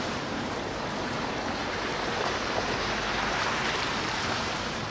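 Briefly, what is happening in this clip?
Steady rushing and churning of water from a motor yacht's wake and surf in the inlet, with a low engine hum underneath.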